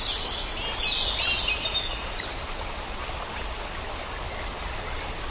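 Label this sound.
bird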